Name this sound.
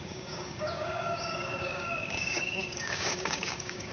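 rooster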